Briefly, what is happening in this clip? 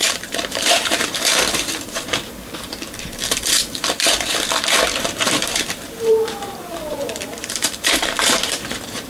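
Plastic shrink wrap and trading-card pack wrappers crinkling and tearing in hand, in short irregular bursts, as a sealed card box is unwrapped and its packs opened.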